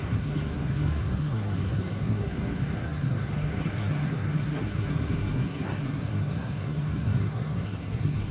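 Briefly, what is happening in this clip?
Outdoor ambience: a steady low hum throughout.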